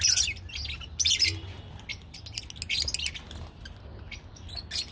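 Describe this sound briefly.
A colony of lovebirds chattering: many short, sharp, high-pitched chirps and shrieks overlapping in irregular bursts.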